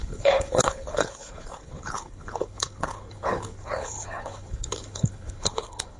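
Close-miked chewing of a mouthful of raw vegetables and rice, with wet lip-smacking and irregular clicks as the food is worked in the mouth.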